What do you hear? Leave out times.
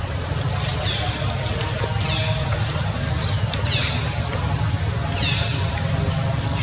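Forest ambience: a steady high-pitched insect drone.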